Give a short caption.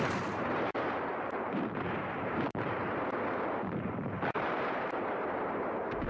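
Sustained gunfire, a dense, continuous crackle of rapid shots like automatic weapons.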